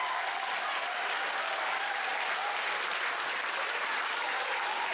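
Live audience applauding steadily.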